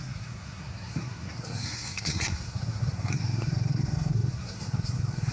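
A small engine running steadily as a low rumble that swells for about a second midway, with a brief cluster of sharp clicks about two seconds in.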